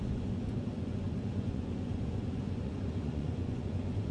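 Steady road and engine noise inside a car cabin cruising at highway speed: a continuous low drone with tyre rumble.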